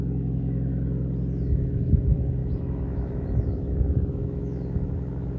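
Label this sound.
engine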